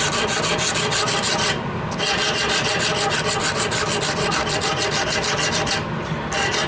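Sandpaper rubbed back and forth by hand over the cast metal base of a muzzleloader's buckhorn rear sight, polishing it, at about five quick strokes a second. The strokes ease briefly about a second in and again near the end.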